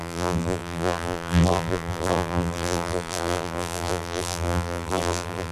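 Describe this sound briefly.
Footsteps of someone walking through long grass and over turf, an uneven run of soft crunching steps with some brushing of the stems.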